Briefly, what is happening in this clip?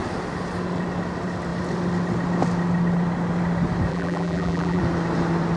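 Electric motor and gear drivetrain of a Traxxas TRX-4 RC rock crawler whining at a steady pitch as it crawls up a dirt slope, over a constant hiss.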